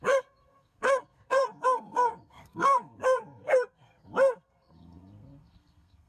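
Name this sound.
dog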